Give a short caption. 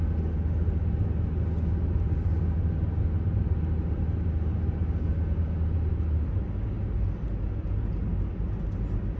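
Car driving, heard from inside the cabin: a steady low rumble of engine and road noise.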